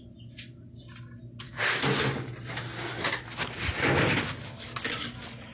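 Two loud bursts of clattering, scraping noise, about two seconds apart, over a steady low hum.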